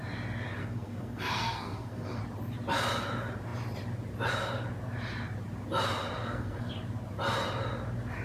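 A woman's heavy exhales, five of them about a second and a half apart, in time with the reps of alternating dumbbell gorilla rows. Under them is a steady low hum.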